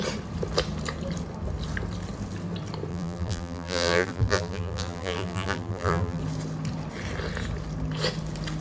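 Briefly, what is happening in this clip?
Close-up mouth sounds of a person eating sauce-braised chicken: wet chewing and sucking at the meat on the bones, with many sharp smacks and clicks and a few louder wet slurps.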